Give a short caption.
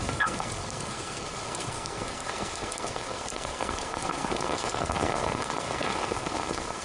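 Steady rain falling, with scattered drops ticking on hard surfaces.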